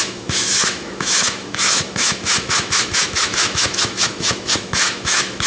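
A hand-held dog hair remover scraped back and forth across a cotton sock, a run of rubbing strokes, slow at first and then quickening to about four strokes a second. The tool is pulling hair off but roughing up the sock's fabric into fuzz balls.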